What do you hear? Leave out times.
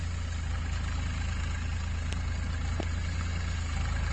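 Massey Ferguson 7250 DI tractor's three-cylinder diesel engine running steadily, driving an NRS round straw baler through its PTO as it gathers paddy straw; gradually louder as it comes closer.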